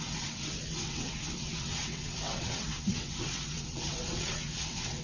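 Dry green rice flakes and granulated sugar being stirred together in a bowl: a soft, steady rustling hiss with faint scratchy scrapes, over a low steady hum.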